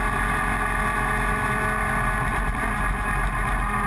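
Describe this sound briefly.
IAME Leopard 125cc two-stroke kart engine running continuously at fairly steady revs, its note drifting slowly.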